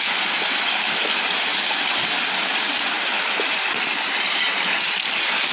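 Water trickling and splashing down a man-made backyard stream of stacked river rocks and slate slabs, a steady hiss of flowing water.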